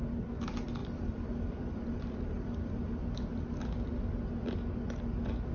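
A person chewing a mouthful of Burger King taco, with faint scattered crunches and mouth clicks over a steady low hum.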